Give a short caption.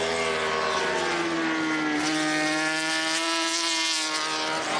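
MotoGP race motorcycles' four-stroke engines running at high revs as bikes pass on the circuit.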